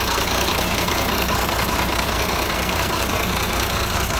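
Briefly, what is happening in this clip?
Volvo FM9 truck's six-cylinder diesel engine running steadily at idle.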